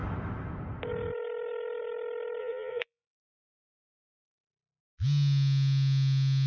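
Phone ringback tone from an outgoing call: a steady ring of about two seconds, a two-second gap, then a louder, buzzier, lower tone for the last two seconds.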